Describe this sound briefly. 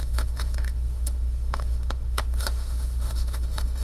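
Scattered light clicks and taps of a Phillips screwdriver and small screws being worked out of a laptop's bottom cover, at irregular intervals over a steady low hum.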